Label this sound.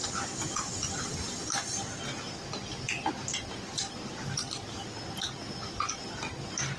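chewing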